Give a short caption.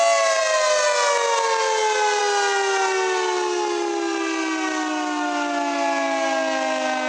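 Federal Signal 2T22 dual-tone outdoor warning siren sounding a steady chord at full speed.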